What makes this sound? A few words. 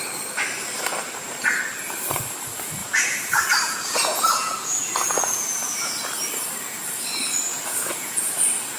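birds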